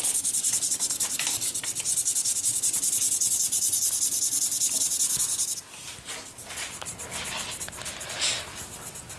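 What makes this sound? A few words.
marker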